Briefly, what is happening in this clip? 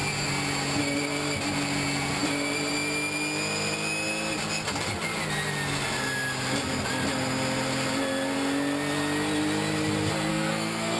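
Porsche 997 GT3 Cup race car's flat-six engine heard from inside the cockpit at racing speed, its pitch climbing hard through the revs and dropping back at each upshift, with lifts and downshifts for the corners. A high whine rises and falls with the car's speed over the engine note.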